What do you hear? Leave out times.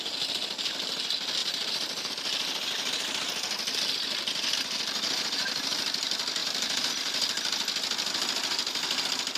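Horse-drawn, ground-driven sickle bar mower, its cutter bar rattling steadily as it cuts pasture grass.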